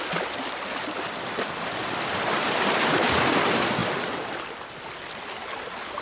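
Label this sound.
ocean waves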